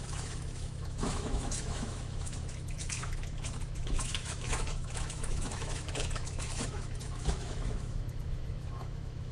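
Plastic wrapper of a 2015 Bowman baseball card pack crinkling and tearing as it is opened by hand, with the cards rustling as they come out. The irregular crackle dies down near the end.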